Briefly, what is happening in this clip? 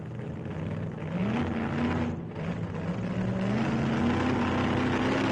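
Car engine running and accelerating.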